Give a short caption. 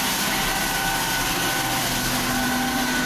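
Roomba s9 robot vacuum running as it drives back to its dock.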